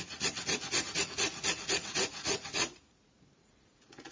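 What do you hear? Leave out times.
Carrot being grated on a stainless steel box grater.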